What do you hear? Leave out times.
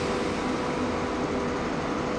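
SS8 electric locomotive's auxiliary machinery starting up.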